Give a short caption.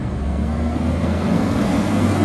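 Diesel front-loader garbage truck with a carry-can arm, its engine running throughout.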